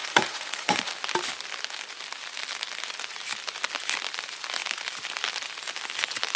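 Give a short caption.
Knife blade chopping into a green wooden stick laid on a log, carving a tent peg.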